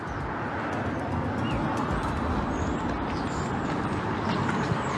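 Steady street noise of road traffic, an even rushing hiss with no clear events in it.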